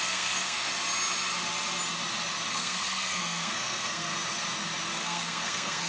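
Countertop blender running steadily, its motor hum constant as it purees soaked black-eyed peas and red pepper into a thick moin moin batter.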